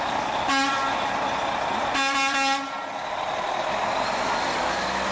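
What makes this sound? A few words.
truck horn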